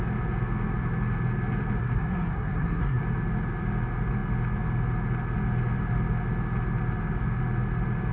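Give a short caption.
Sling 2 light aircraft's piston engine and propeller running steadily in flight, heard from inside the cockpit, with air rushing over the canopy.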